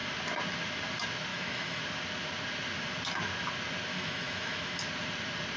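Computer mouse clicking: about five sharp, separate clicks, the loudest a quick pair about halfway through, over a faint steady room hiss.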